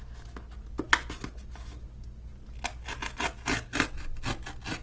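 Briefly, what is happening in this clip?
A small cardboard retail box being handled and opened by hand, its card and wrapping rubbing and scraping in uneven strokes.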